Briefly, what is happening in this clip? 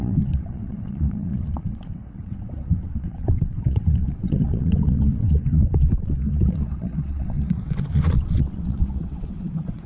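Muffled underwater noise picked up by a camera held below the surface: an uneven low churning rumble of moving water, with scattered small clicks and knocks.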